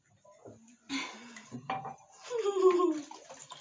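Water splashing and pouring into a drinking glass about a second in, followed by a woman's voice sliding down in pitch, caught up in laughter.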